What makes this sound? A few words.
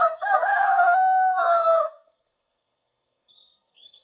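rooster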